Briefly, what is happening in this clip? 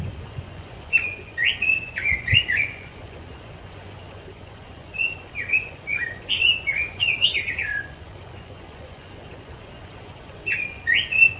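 Red-billed leiothrix (Pekin robin) singing.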